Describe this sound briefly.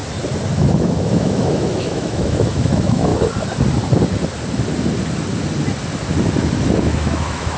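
Choppy sea waves washing over a rocky shore and sandy shallows, with wind buffeting the microphone.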